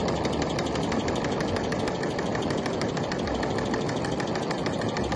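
Mamod toy steam engine running steadily, its oscillating cylinder ticking in a rapid, even rhythm, with the steady rush of a blowtorch flame heating the boiler underneath.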